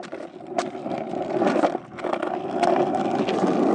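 Skateboard wheels rolling over asphalt, a steady rumble that grows louder through the first couple of seconds and then holds. A few sharp knocks come in the first two seconds.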